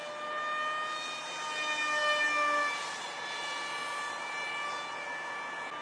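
Radio-controlled model Alpha Jet flying overhead, its engine giving a steady high-pitched whine that swells loudest as it passes nearest, about two to two and a half seconds in.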